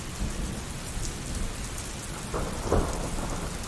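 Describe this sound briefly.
Steady rain with rolling thunder.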